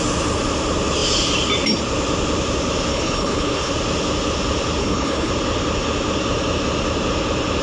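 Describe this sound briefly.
Steady hum of a stationary PESA Gama locomotive standing coupled to a coach.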